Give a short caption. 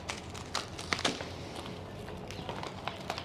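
Paper envelope being torn open by hand.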